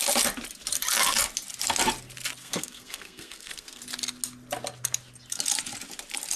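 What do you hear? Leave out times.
Pliers gripping and yanking copper windings out of an electric motor's steel stator core held in a vise. Metal clinks, scrapes and rattles come in irregular bursts.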